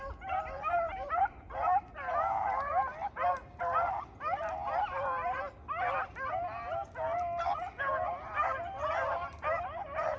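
A pack of rabbit beagles baying in chorus as they run a rabbit, the high, bending bawls of several hounds overlapping almost without a break: the sign of hounds on a rabbit's scent trail.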